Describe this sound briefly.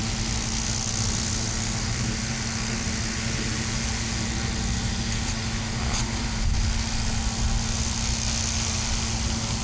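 Small fuel-burning engine of a radio-controlled model powered hang glider running at a steady speed while it warms up, an even drone over a steady hiss.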